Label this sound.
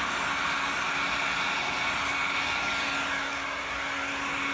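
hair dryer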